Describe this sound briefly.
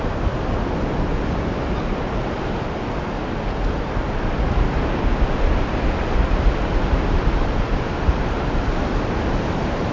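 Sea surf washing in steadily, mixed with wind rumbling on the microphone.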